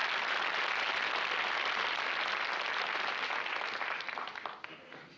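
Studio audience applauding, thinning to a few scattered claps about three and a half seconds in and dying away shortly before the end.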